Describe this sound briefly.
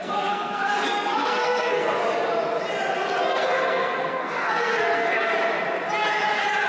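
Several voices calling out and talking over each other, echoing in a large sports hall.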